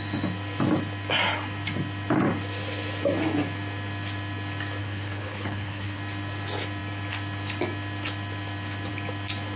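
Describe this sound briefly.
Eating by hand from a ceramic plate: fingers scraping rice grains across the plate.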